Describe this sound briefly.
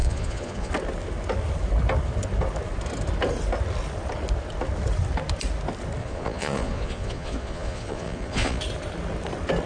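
Low rumble of wind on the microphone and tyres rolling over cracked asphalt during a slow ride, with scattered sharp clicks and knocks from the ride.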